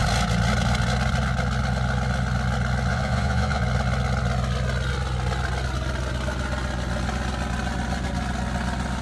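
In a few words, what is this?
diesel engine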